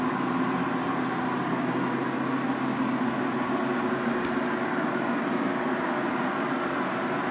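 Carpet-drying air mover (blower fan) running steadily: an even whir with a constant hum of several steady tones, unchanging throughout.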